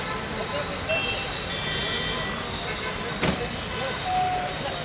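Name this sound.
road traffic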